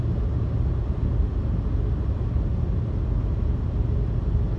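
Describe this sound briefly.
A car cruising on a highway, heard inside its cabin: a steady, even low rumble of road and engine noise with no distinct events.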